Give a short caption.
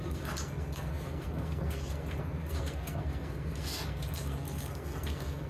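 People eating at a table: wet chewing and mouth sounds with many small scattered clicks, over a steady low hum.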